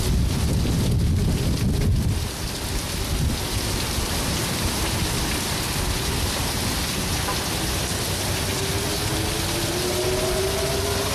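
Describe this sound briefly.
Heavy thunderstorm rain pouring steadily.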